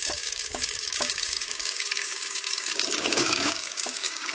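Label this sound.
running water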